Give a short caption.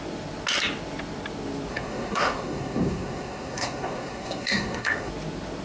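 Two eggs being cracked open: a scattering of sharp taps and small clicks of breaking shell.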